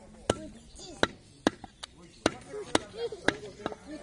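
Butcher's cleaver chopping goat meat on a wooden log chopping block: about eight sharp chops, roughly two a second.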